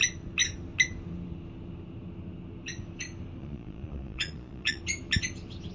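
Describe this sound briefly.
Blacksmith plovers (blacksmith lapwings) calling with their clinking 'tink' notes, the anvil-like call that gives the species its name. The notes are short and sharp and come in small groups.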